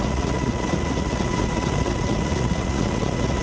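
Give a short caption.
Helicopter in flight heard from inside the cabin: a loud, steady rush of rotor and turbine noise with a steady high whine.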